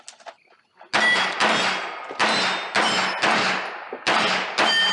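A pistol firing a fast string of about seven shots at steel targets, each hit answered by the ringing clang of the struck steel plate. After the last shot near the end, a plate rings on briefly.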